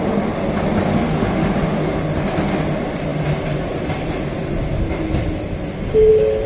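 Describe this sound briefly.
Container freight train rolling away along the rails: a steady rumble of wagons on track.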